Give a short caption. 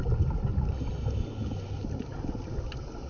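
Scuba breathing heard underwater through a camera housing.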